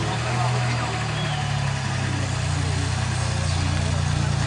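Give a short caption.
Renault Alpine sports car engine running as the car pulls away and accelerates, its pitch rising with the revs.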